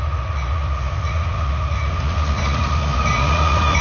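Diesel locomotives of a Norfolk Southern freight train approaching and drawing level: a steady, loud low rumble with a high steady whine on top that grows louder near the end.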